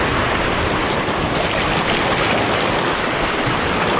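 Steady wash of sea waves surging against the rocky shoreline.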